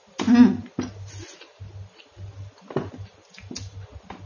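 A person eating a napa cabbage pancake close to the microphone: a short voiced sound about half a second in, then soft wet chewing with small mouth clicks.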